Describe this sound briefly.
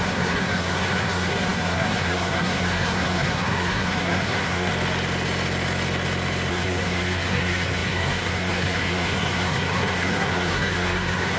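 Brush truck's fire pump engine running.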